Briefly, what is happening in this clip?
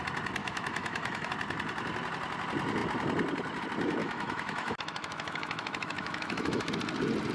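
Single-cylinder diesel engine of a two-wheel walking tractor running under load as it hauls a loaded trailer through deep mud, a rapid knocking beat that swells and eases unevenly.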